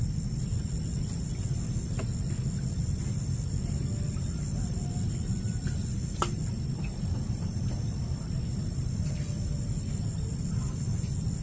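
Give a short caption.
Steady, high-pitched insect chorus, like crickets, over a low steady rumble. Two sharp clicks stand out.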